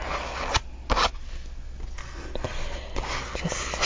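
Scraping and rustling of paint being worked onto a paper journal page with craft tools, broken by a few sharp taps, the loudest a little after a second in.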